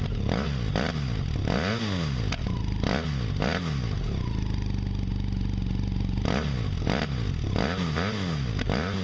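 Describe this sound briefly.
BMW F800GS parallel-twin engine breathing through de-catted headers and a Beowulf end-can, running loud and revved over and over in quick throttle blips.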